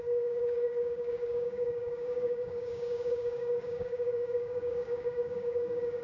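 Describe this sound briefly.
Paris Métro train in a tunnel, running with a low rumble that builds as it gathers speed.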